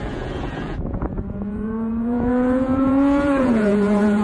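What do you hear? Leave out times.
Maserati MC12 Corsa's naturally aspirated V12 engine under way, first heard from inside the cabin. After a cut it is heard from outside as the car drives across the tarmac.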